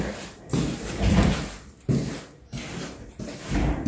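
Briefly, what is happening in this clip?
A paintbrush stroking Elmer's glue over torn paper pieces laid on the floor.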